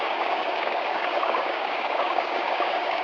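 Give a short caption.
Small, partly frozen stream trickling and gurgling over rocks under ice, a steady babble with small splashes here and there.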